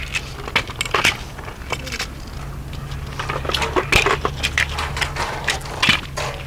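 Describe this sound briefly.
Irregular sharp clacks and knocks, with a few short scraping rushes, over a steady low rumble.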